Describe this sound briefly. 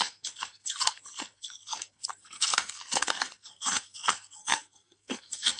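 Hard frozen ice being bitten and chewed close to the mouth: rapid, irregular crunching and cracking with short pauses between bites.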